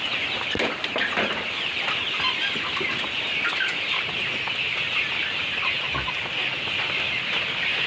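Chickens clucking and calling in a coop, a steady high chatter, with one sharp knock about half a second in.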